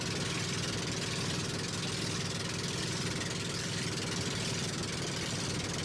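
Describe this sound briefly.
Gasoline engine of a motorised outrigger boat (bangka) running steadily under way, with a steady hiss of water and wind over it.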